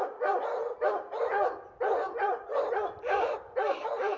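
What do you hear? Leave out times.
Several hounds baying at a treed mountain lion, their barks overlapping in a constant chorus with no pause; this is the tree bark that shows the cat is held up the tree.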